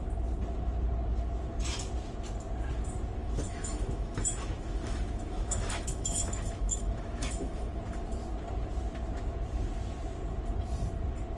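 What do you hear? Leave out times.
Amtrak passenger train running along, heard from inside the car.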